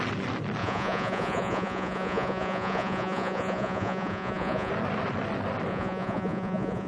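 A steady, loud roaring rumble, with faint held tones underneath.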